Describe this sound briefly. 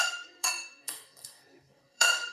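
A small ball thrown at metal saucepans, hitting them with ringing metallic clinks.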